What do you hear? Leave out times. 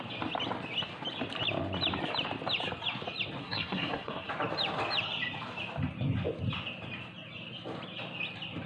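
Newly hatched Brahma chicks peeping: many short, high peeps in quick runs, several chicks calling at once.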